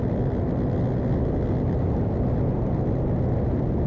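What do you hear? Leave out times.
Motorcycle engine running steadily at road speed, its low hum under loud wind rush on the microphone.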